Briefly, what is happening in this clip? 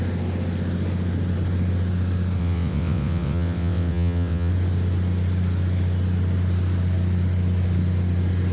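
Diesel generator running at a constant speed, a loud, steady low drone that does not change in pitch.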